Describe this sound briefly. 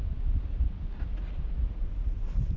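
Wind rumbling on the microphone of a moving sledge, over the rumble and scrape of its runners on packed snow.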